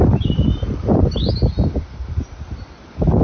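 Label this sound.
wind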